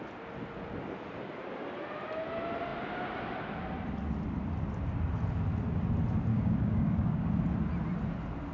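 Airbus A330-300 on its landing roll: a rising whine as the jet engines spool up, then a loud low rumble of reverse thrust building from about three and a half seconds in and easing off near the end.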